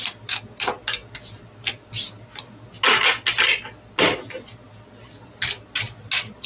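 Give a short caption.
A deck of oracle cards being shuffled by hand: a quick run of soft card clicks and slides, louder in a few flurries.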